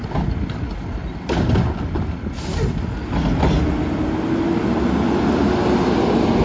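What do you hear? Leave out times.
Front-load garbage truck with a Curotto-Can automated arm at work: the diesel engine revs to drive the hydraulics while the arm grabs, lifts and tips wheeled carts.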